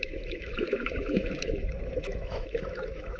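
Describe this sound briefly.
Water sounds picked up by a camera held underwater: muffled sloshing and gurgling over a steady hum, with scattered sharp clicks.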